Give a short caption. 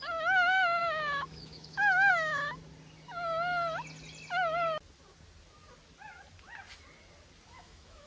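Young puppy crying.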